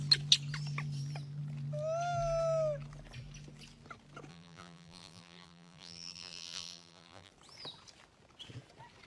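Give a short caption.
Macaques calling.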